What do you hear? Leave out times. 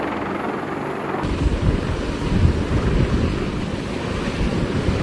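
CH-53E Super Stallion heavy-lift helicopters flying past with a steady turbine and rotor noise.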